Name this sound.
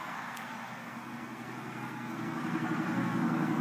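car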